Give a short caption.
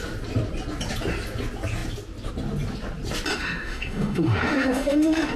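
Metal forks clinking and scraping on plates as people eat.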